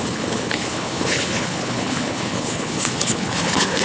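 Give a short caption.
Mother cat purring softly and steadily while nursing her newborn kittens, a sign she is content.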